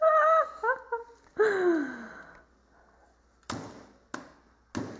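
A high voice exclaiming, then a falling vocal groan. From the middle on come four short thunks about half a second apart: a small pumpkin-carving tool being jabbed into a pumpkin's shell.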